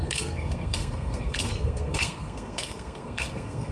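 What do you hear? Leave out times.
Footsteps of a person walking on a concrete sidewalk.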